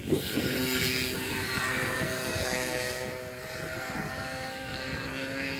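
Gas two-stroke engine and propeller of a 33cc Ultra Stik RC airplane in flight, running at a steady throttle with an even drone.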